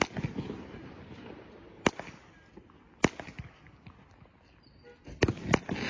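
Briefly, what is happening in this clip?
Weco consumer fireworks cake firing shot after shot.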